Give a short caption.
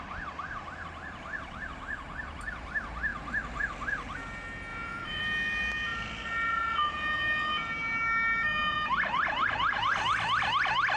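Fire engine siren on an emergency run, cycling through its patterns: a fast yelp.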